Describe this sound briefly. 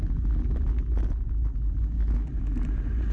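Mountain bike riding over rough, rocky singletrack, heard through a bike-mounted camera. A loud steady low rumble of wind and jostling runs throughout, with frequent knocks and rattles from the bumps.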